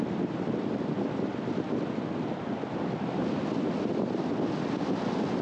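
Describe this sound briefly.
Steady road and wind noise from a moving car.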